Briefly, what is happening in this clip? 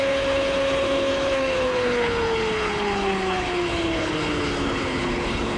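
Table-mounted router running with a steady high whine.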